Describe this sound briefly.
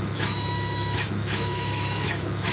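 Automated selective spray coater running as its robot moves the solder-resist spray gun.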